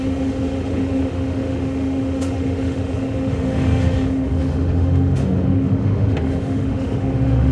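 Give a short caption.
Inside a city bus.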